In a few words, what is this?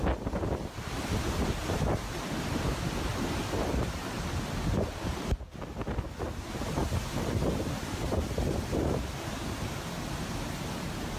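wind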